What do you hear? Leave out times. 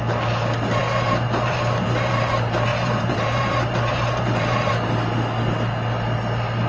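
HP ThinkJet inkjet printer printing a graph.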